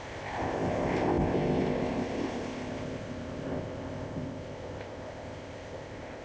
台東海濱公園, Taitung City - sound of the waves
Waterfront Park, sound of the waves, Beach at night, The sound of aircraft flying
Zoom H2n MS + XY